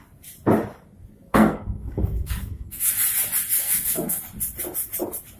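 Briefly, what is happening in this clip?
Wood being sanded by hand with sandpaper.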